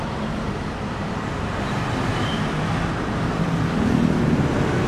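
Road traffic noise: a steady hum of passing vehicles, growing a little louder near the end.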